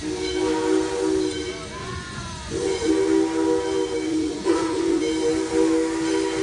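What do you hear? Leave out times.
Steam locomotive whistle blowing two long chime blasts.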